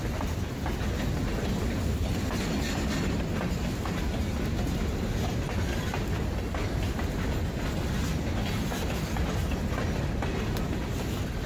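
Freight train of covered hopper cars rolling past: a steady rumble with the wheels clicking irregularly over rail joints.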